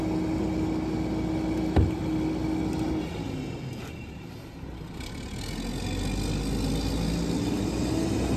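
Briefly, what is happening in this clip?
Old Mack rear-loader garbage truck with a McNeilus packer body running.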